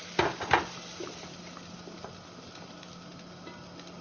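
Chicken and vegetables sizzling faintly in a frying pan and dying down, with two sharp knocks of a spatula against the pan about half a second in as the food is scooped out. A faint low hum runs underneath.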